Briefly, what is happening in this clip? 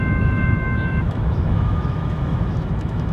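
Railroad grade-crossing bell ringing steadily.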